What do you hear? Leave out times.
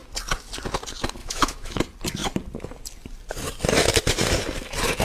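Close-up chewing of frozen foam ice: a steady run of sharp, crackling crunches. There are three spells of louder, denser crunching.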